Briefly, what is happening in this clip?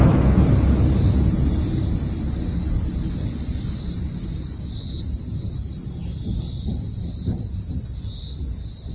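Outdoor ambience: a steady high-pitched insect-like buzz.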